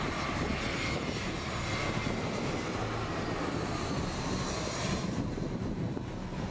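Airbus A320 jet airliner on landing approach, its engines running with a steady rumble and a faint high whine over a hiss. The whine and hiss drop away suddenly about five seconds in, leaving the low rumble.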